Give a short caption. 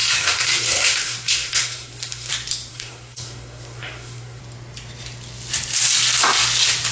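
Dry, papery onion skins crackling and crunching in irregular bursts as gloved hands peel onions, with a chef's knife cutting into the onion and knocking on a plastic cutting board now and then.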